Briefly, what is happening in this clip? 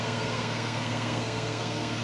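A truck's diesel engine running steadily at an even pitch.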